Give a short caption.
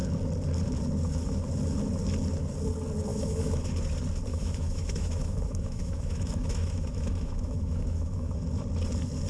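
Wind buffeting a bike-mounted action camera's microphone as a cyclocross bike is ridden along a wet, slushy course, a steady low roar mixed with the bike's rolling noise.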